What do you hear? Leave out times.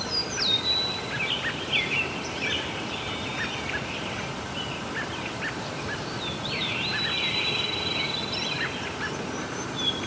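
Outdoor birdsong: several songbirds chirping and trilling.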